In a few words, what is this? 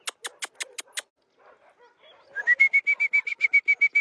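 whistle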